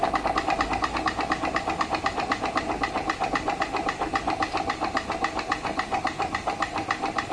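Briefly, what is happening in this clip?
Small PM Research glass-cylinder Stirling engine running under load, driving a model Baker fan through a string belt: a rapid, even mechanical clatter from its piston and crank.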